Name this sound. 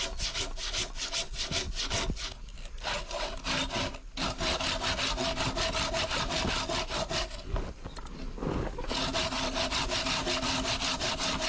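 hand saw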